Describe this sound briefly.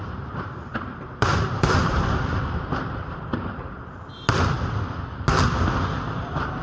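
Aerial firework shells bursting in a large display.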